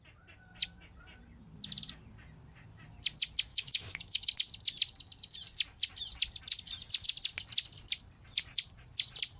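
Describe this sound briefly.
Bar-winged prinia (ciblek) singing energetically.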